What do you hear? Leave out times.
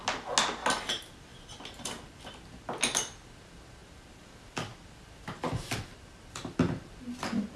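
Irregular light clicks, taps and knocks of art supplies being handled and set down on a work surface.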